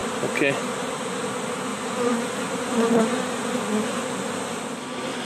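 A large mass of honey bees buzzing steadily, a colony shaken out onto the ground and marching into a hive box. A short knock about two and a half seconds in.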